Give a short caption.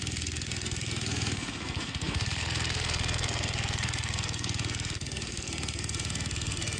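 Homelite Spitfire go-kart's two-stroke engine running as the kart is driven, revving up and easing off.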